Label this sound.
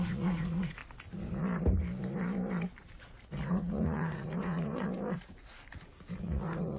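cat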